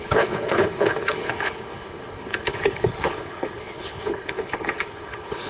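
Scattered light clicks and knocks of a USB cable plug and a phone being handled and pushed into the USB socket on a plastic battery box, over a faint steady buzz.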